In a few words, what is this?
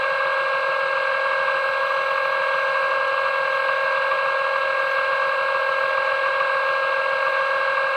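underwater scooter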